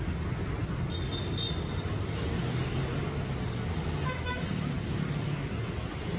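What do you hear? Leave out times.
Steady city road traffic with engines running close by, and a few brief high-pitched toots.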